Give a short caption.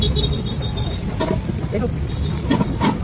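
Street-food griddle stall sounds.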